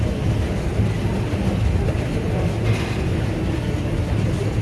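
Treadmill running at a walking pace under a walker's steps: a steady low mechanical rumble of the motor and belt.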